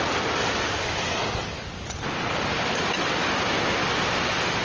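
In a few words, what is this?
ocean waves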